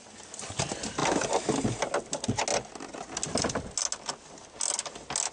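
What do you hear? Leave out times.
Ratchet wrench clicking in short strokes while working under a car dash, with rustling and knocks from handling.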